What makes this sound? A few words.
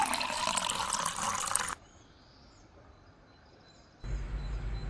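pouring water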